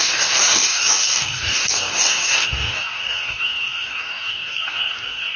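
Steady, high-pitched chorus of spring peepers calling together. Over the first half, dry grass and brush crackle as someone moves through them.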